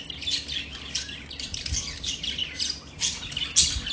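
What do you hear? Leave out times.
A pair of budgerigars chattering and warbling nonstop: quick squawks, chirps and sharp clicks.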